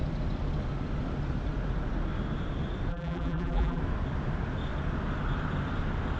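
A 1951 Buick Roadmaster's straight-eight engine running at low speed as the car creeps forward, a steady low rumble.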